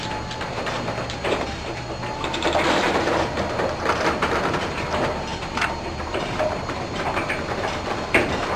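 Martin DC3700e-O garage door opener running to close the garage door, the door rattling and clunking as it travels, with a louder knock near the end.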